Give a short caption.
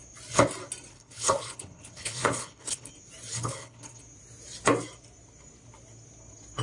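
Cleaver chopping an onion on a wooden cutting board.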